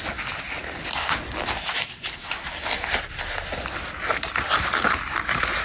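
A vinyl pouch is being crumpled and worked right side out by hand: soft crinkling and rustling with a few sharp clicks, the loudest about a second in and another a little past four seconds.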